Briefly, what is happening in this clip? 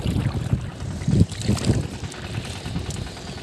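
Wind buffeting the microphone outdoors.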